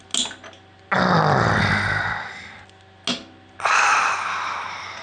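Two sudden bursts of hissing air from a nozzle blowing chips out of a drilled hole in steel, each fading out over about a second and a half, with a sharp click just before each. A low machine hum runs underneath.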